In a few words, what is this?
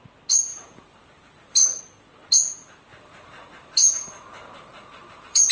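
parrot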